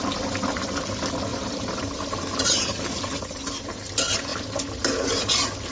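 A spoon stirring thick pigeon curry in a metal karahi, scraping and clinking against the pan several times in the second half, over the curry's steady low simmer.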